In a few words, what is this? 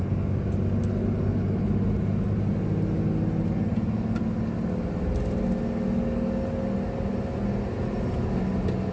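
minibus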